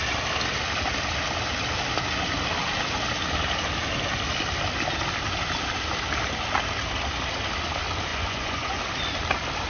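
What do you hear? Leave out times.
Small rock waterfall of a koi pond, water spilling and splashing steadily over the stones in a continuous rush, with a few faint clicks.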